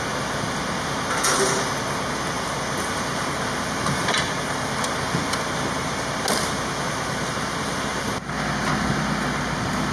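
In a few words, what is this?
traffic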